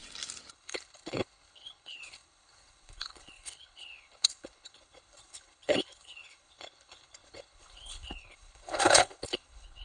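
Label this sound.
bird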